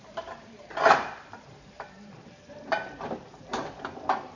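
Metal spatula stirring and scraping curly noodles in a black pan, in several short scrapes, the loudest about a second in.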